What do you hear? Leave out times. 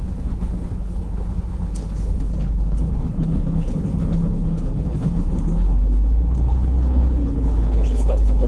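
Diesel engine of an articulated DAB city bus running under way, heard from the driver's cab, its note rising and falling with the throttle.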